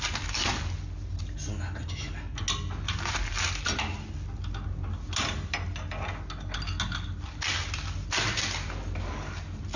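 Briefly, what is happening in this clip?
Spanner clinking and clanking against the steel barrel and die head of a corn puff snack extruder, in irregular metal-on-metal knocks over a steady low hum.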